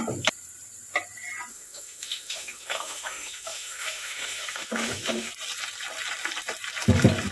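Chopped anchovies frying in a non-stick pan with a steady hiss, stirred and scraped with a wooden spatula, which gives scattered clicks and taps. A few louder knocks come near the end.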